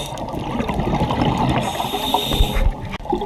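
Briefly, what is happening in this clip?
Scuba diver breathing underwater through a regulator.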